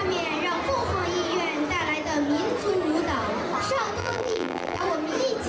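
A girl speaking into a handheld microphone, her voice amplified through a PA loudspeaker in a large hall.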